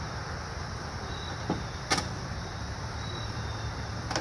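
A few scattered sharp clicks of a screwdriver and bolts working on a plastic-and-metal front license plate bracket as it is screwed onto a truck bumper, the loudest about two seconds in, over a steady low background rumble.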